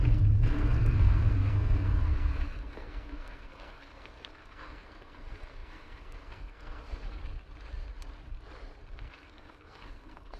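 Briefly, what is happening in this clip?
Pivot Mach 429 Carbon mountain bike rolling over rocky dirt singletrack, with wind buffeting the chest-mounted camera's microphone.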